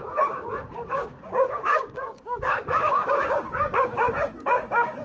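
Several dogs whining and yipping in a steady overlapping run of short high calls, with the odd bark, the excited whine of dogs greeting a visitor.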